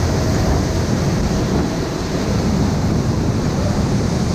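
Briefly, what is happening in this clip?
Steady rushing noise of the mine-ride ore cars rolling along the track, mixed with the splashing of a rockwork waterfall.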